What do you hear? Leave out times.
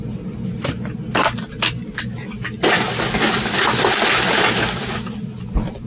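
Light clicks of a die-cast toy car being set down on a tabletop.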